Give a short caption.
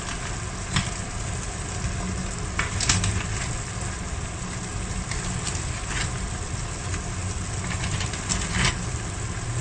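Spiced sugar syrup boiling in a stainless steel pan, a faint steady bubbling sizzle.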